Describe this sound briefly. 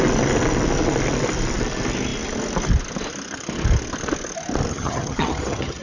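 Mountain bike rolling downhill on a rough concrete lane: a steady rush of wind and tyre noise.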